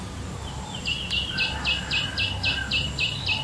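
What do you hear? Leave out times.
Outdoor birdsong ambience.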